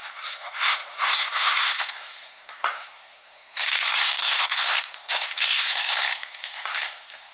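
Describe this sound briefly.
Small cardboard box being handled and opened.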